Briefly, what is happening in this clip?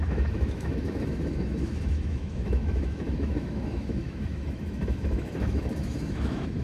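Freight cars of a long CN train rolling slowly past: a steady rumble with the clickety-clack of wheels over the rail joints.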